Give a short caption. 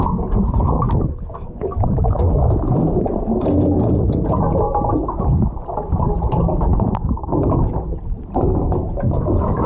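Muffled underwater noise picked up by a submerged camera: a dull, continuous rush and slosh of water moving against the housing, with scattered knocks and bumps.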